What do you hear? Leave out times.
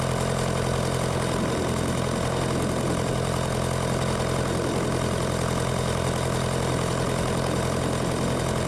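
Nuffield tractor engine running steadily under way, heard from the driver's seat just behind its upright exhaust stack.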